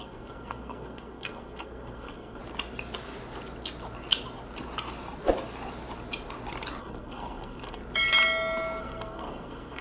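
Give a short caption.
Close-miked chewing and biting of lobster meat: soft wet mouth sounds with scattered lip smacks and sharp clicks.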